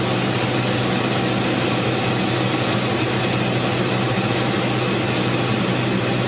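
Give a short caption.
Steady noise inside the cockpit of an A-10 Thunderbolt II in flight: the twin turbofans and rushing air make a constant hiss with several fixed tones.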